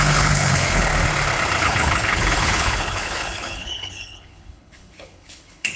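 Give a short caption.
Tata-engined 25 kVA silent diesel generator set running steadily.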